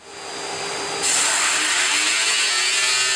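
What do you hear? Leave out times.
Pleated cartridge-filter cleaning cabinet running a cleaning cycle: after a door latch clicks shut.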